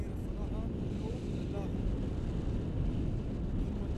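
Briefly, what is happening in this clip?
Wind from the airflow of a paraglider in flight buffeting the camera microphone: a steady, loud low rumble, with faint voices under it.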